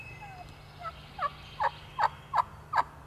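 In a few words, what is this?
turkey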